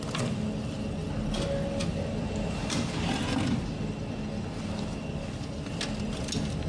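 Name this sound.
ATM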